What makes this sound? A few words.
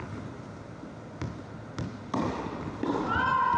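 tennis ball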